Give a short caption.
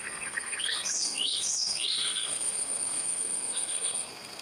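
Outdoor insect and bird ambience.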